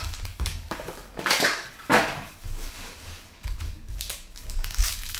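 Foil trading-card pack wrappers and the cardboard box crinkling and rustling as packs are pulled out and handled, in a few irregular spells of crinkle with light taps, loudest about two seconds in.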